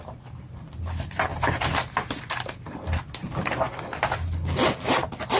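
Paper banknotes rustling as they are slipped into a leather zip wallet, then the wallet being handled shut. Faint, scattered rustles and soft clicks.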